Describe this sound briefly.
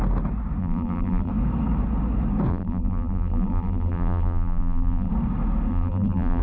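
Evinrude two-stroke racing outboard running at high speed, heard from onboard with wind and water rushing past.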